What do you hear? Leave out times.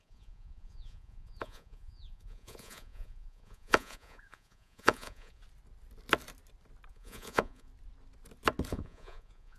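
Chopping on wood.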